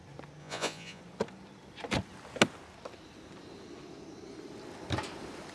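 Igloo hard-sided cooler lid being shut: a few light knocks, then two heavy thumps a little before halfway through, the second the loudest, and one more knock near the end.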